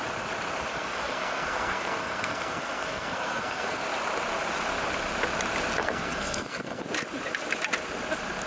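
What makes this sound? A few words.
vehicle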